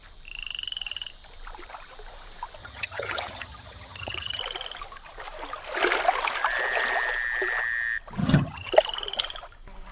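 River ambience of frogs croaking, with a steady high whine, three short rising chirps and a held note. Water sloshes and splashes, the loudest a low thump with a splash about eight seconds in.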